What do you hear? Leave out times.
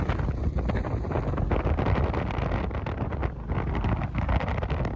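Heavy wind buffeting on the microphone of a moving motorcycle, with the Royal Enfield's engine running underneath.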